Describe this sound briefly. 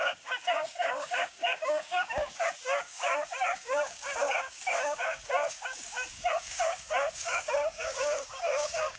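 A small pack of beagles baying on a rabbit's scent trail, giving tongue in rapid, overlapping barks that run almost without a break.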